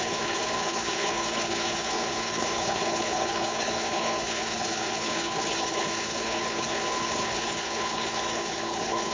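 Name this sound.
electric blower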